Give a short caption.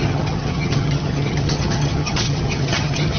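Small 1920s single-cylinder hit-and-miss gas engine running, giving a few sharp pops at uneven intervals over a steady low engine drone.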